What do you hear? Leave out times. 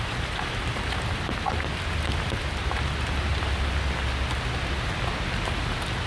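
Rain drumming on an umbrella held overhead.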